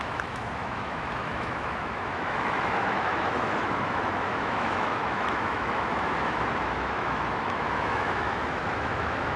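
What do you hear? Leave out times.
Steady wash of freeway traffic: tyre and engine noise from many vehicles running together.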